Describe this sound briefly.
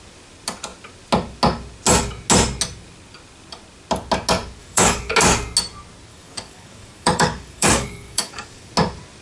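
A hammer tapping a drift to drive a taper roller bearing's inner race down onto a mill spindle through a slotted old bearing race. The taps are sharp and metallic.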